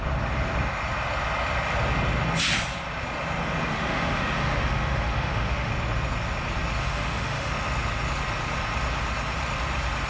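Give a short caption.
Diesel engine of a 2006 International truck idling steadily. After a brief break.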